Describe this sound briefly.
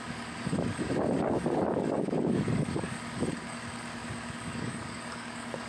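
JCB skid steer's diesel engine idling steadily, with several louder surges.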